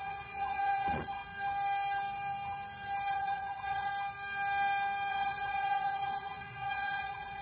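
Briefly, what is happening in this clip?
CNC wood router's spindle whining at a steady pitch as its bit carves a wooden relief panel.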